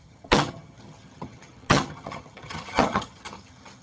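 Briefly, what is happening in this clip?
Plastic lower front bumper fascia of a 2018 Jeep Grand Cherokee being pulled off by hand, its small retaining clips along the seam snapping loose: about ten sharp pops at irregular intervals.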